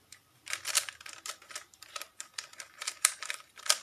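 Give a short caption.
Plastic 3x3 Rubik's cube being turned by hand: quick flurries of clicking and clacking as the layers are twisted.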